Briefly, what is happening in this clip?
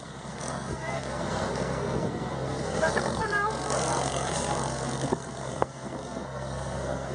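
A steady low engine drone that holds one pitch throughout.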